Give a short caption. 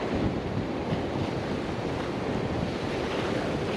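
Ocean surf washing on a beach, with wind buffeting the microphone; a steady rushing noise.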